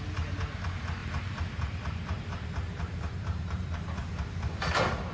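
Hitachi excavators' diesel engines running, a steady low rumble with a fine regular clatter through it. About four and a half seconds in comes one short, loud burst of hiss or scrape.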